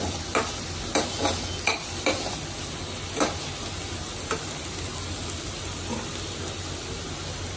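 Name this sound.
spoon and pan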